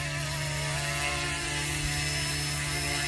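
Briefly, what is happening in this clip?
Goosky S2 micro RC helicopter in flight: its electric motors and spinning rotors make a steady whine, the pitch wavering slightly as it moves around.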